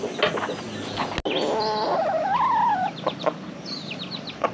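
Rooster crowing once. The call lasts about a second and a half, rises and then falls in pitch, and is followed by a few short clicks.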